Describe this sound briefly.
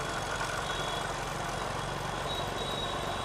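Powered sugarcane juice crusher running steadily, with a steady low hum, as folded sugarcane stalks are passed through its rollers again and again to press out all the juice.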